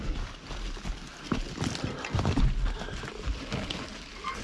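Scattered irregular knocks and rattles from a mountain bike moving over a rough trail, with a low rumble underneath.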